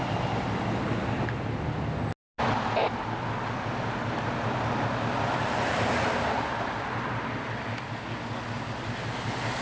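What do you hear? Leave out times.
Road traffic: cars and SUVs passing close by one after another, the tyre and engine noise swelling with each pass.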